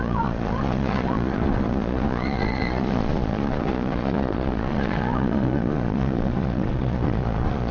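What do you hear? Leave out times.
Wind rushing over the microphone on a Vekoma suspended family coaster train in motion, with the train's wheels running along the steel track underneath, loud and steady throughout.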